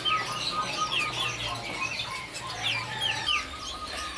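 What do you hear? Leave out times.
Many caged songbirds chirping together, a busy overlapping mix of short, quick chirps. One bird keeps up a fast run of short notes on one steady pitch through most of it.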